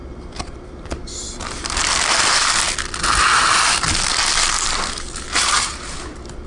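Empty trading-card packaging crumpled and crushed by hand, in several loud crackling surges that start about one and a half seconds in and stop near the end.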